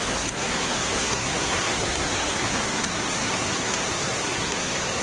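Waterfall's rushing water, a steady even hiss.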